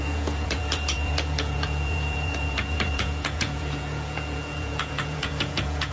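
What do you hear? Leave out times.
A hand hammer knocking the sand mould off a red-hot, freshly cast brake cylinder: irregular sharp taps and knocks, some in quick clusters, over a steady low hum.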